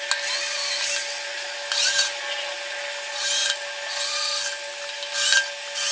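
Handheld electric drill boring holes in a PVC pipe frame: about seven short bursts of high-pitched cutting noise as the bit bites into the plastic, over a faint steady tone.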